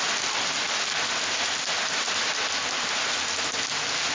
Rain, sheet roof
Field recording of the rain outside my house under a sheet roof with a Zoom H4n Pro. I equalized cutting the low frequencies.
In the foreground is a water stream hitting a concrete sidewalk and the sheet roof, and in the background some birds singing occasionally.
12 seconds of silence escaped me at the end.
weather, rain, field-recording, ambience